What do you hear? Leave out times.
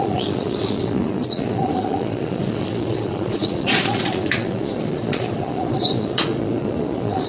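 Small bird chirping.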